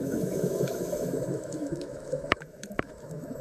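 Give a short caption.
Scuba diver breathing through a regulator underwater: a short hiss on each inhale.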